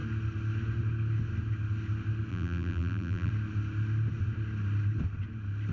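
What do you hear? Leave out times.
Jet ski under way at speed, its engine running at a steady pitch under the rush of spray and water against the hull.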